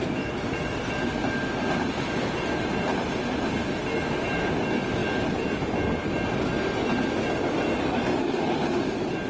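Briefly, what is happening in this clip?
Autorack freight cars rolling past: a steady rumble and clickety-clack of steel wheels over the rail joints.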